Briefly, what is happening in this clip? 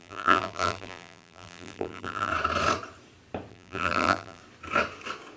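Large fabric scissors snipping through stitched fabric, trimming the seam allowance around a curved seam so the piece will turn out cleanly. About eight separate scratchy cuts follow one another with short pauses between them.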